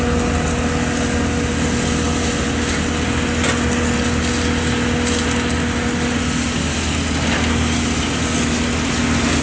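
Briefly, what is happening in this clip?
ODB LCT650 truck-mounted leaf vacuum running steadily.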